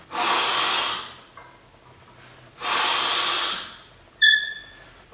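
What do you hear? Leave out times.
A man breathing hard and loud, worn out from a heavy set of barbell curls.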